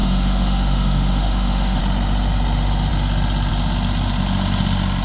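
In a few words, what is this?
tractor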